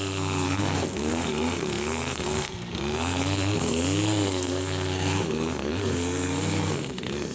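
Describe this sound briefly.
Husqvarna 542RBS 42cc two-stroke backpack brush cutter running hard with 2.2 mm nylon line, cutting thick, tall grass.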